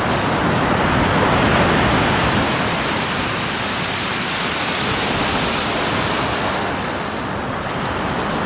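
Sea surf washing in on a pebble beach, a steady rush that swells slightly about one and a half seconds in, with wind rumbling on the microphone.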